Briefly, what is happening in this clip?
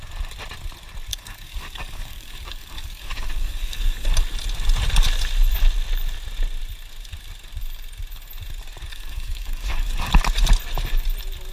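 Wind rumbling on a helmet-mounted action camera's microphone as a mountain bike rides down a rough dirt and rock trail, with the bike rattling and knocking over the bumps.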